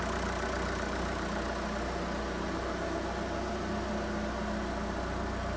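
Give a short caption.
A 2006 VW Golf TDI's 1.9-litre BEW four-cylinder turbodiesel idling steadily at a little under 1000 rpm.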